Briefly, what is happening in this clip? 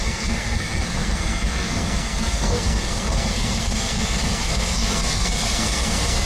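Narrow-gauge double Fairlie steam locomotive drifting slowly into a station with a low rumble and a steady hiss of steam, growing louder as it comes closer.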